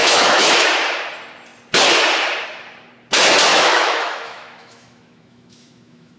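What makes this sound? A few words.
shotgun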